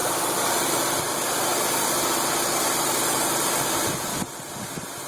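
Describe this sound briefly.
A motor running steadily with an even hum.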